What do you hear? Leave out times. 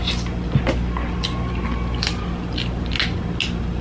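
Close-miked eating of boiled Dungeness crab and prawns: chewing.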